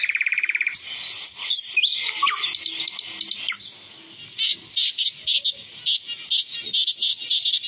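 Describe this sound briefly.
Several birds calling and singing together.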